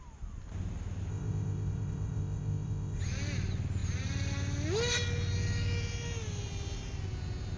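Small electric RC plane's pusher motor and propeller: a whine that climbs briefly around two and a half seconds in, then jumps sharply up in pitch to full throttle about four and a half seconds in as the plane is hand-launched, and holds, falling slightly in pitch as the plane climbs away. A steady low rumble runs underneath.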